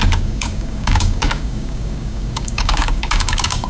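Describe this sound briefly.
Computer keyboard typing: quick keystrokes in short bursts.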